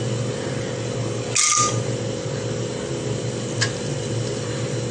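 Chana dal dropped into hot oil in a wok: one short sizzling hiss about one and a half seconds in, over a faint steady hum, with a faint click near the end.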